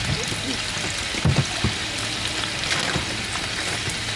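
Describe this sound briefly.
Hot dogs and sausages sizzling steadily in a frying pan on a portable gas camp stove.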